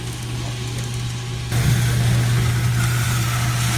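N scale model passenger train of E8A diesel units running on the layout: a steady low hum with a rushing haze of wheels on rail. It gets suddenly louder about two seconds in, when the train is close by.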